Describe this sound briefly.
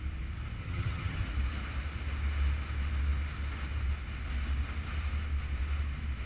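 Wind rushing over the microphone of a hood-mounted camera, over a deep steady rumble of a car's road and engine noise at speed.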